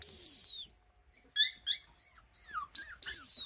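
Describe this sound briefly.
A litter of young puppies whining and yelping.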